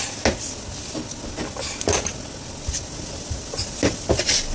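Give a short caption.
Kitchen knife cutting cooked cow tripe and cow leg on a cutting board.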